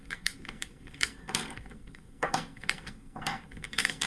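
Watercolour half pans being taken out of a metal travel tin and set down on a wooden table: a run of irregular small clicks and taps.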